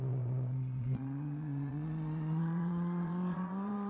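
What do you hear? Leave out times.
Nissan 200SX engine run hard through an upright muffler stack on the hood.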